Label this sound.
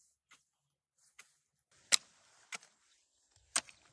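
tool strikes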